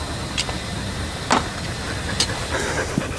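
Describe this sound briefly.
Soft utensil clicks and scrapes as chimichurri is spooned from a glass jar onto a grilled chorizo in a bread roll.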